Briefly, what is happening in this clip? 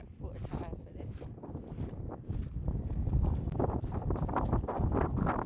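Strong wind buffeting a phone's microphone, a deep rumble that swells and dips with the gusts.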